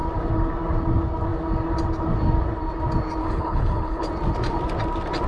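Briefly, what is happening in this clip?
Steady whine of an electric bike's motor over wind rumble on the microphone.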